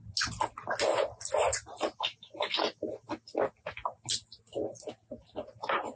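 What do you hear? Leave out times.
Close-miked eating: crunchy bites and chewing of a spicy Thai apple snail salad with raw vegetables, in repeated bouts of crisp crunching.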